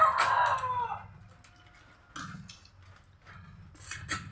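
A rooster crows once, a long call that fades out about a second in. Afterwards come scattered light clinks of snail shells and metal plates as they are handled.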